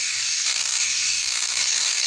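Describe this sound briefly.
Electric manicure file with a sapphire disc whirring against a plastic mirror frame, grinding off old glue. Its motor whine sags in pitch each time the disc presses in, over a gritty scraping that comes and goes.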